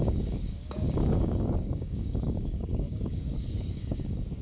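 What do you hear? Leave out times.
Indistinct voices over a steady low rumble of outdoor noise.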